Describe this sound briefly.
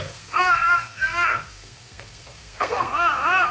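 Turkey breast frying in a pan.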